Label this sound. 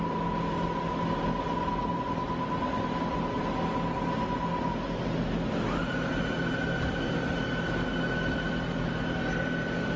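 boring mill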